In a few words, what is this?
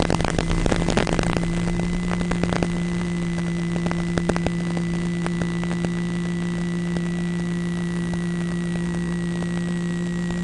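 radio static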